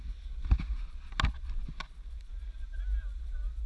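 Snowboard sliding and scraping over groomed snow, with a steady low rumble of wind on the camera microphone. Three sharp knocks come in the first two seconds, the middle one the loudest.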